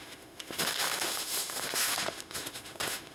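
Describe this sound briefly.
Paper envelope being handled: crinkling, rustling paper with several sharp snaps.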